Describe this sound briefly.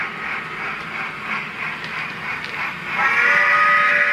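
Model diesel locomotive on an HO-scale layout running with a steady mechanical sound.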